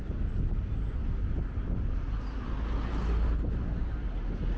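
Road traffic running past on the street beside the pavement over a steady low rumble, with one vehicle swelling louder as it passes about three seconds in.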